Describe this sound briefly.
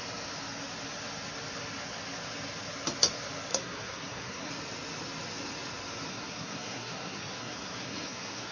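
Kitchen clatter over a steady hum.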